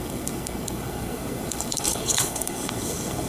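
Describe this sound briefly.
Fingers handling CDs in a CD case, giving irregular sharp clicks and short rustles.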